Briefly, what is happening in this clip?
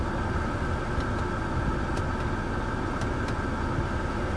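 BMW 320i heard from inside the cabin with its engine running.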